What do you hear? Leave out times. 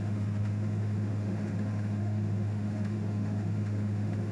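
Airliner cabin noise while taxiing after landing: the engines' steady low drone with a strong low hum.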